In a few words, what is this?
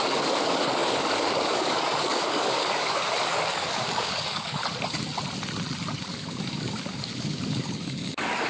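bicycle tyre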